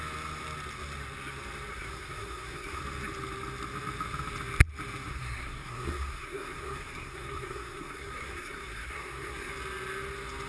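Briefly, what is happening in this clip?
Snowmobile engine running at speed, its pitch rising and falling a little with the throttle, with wind on the microphone.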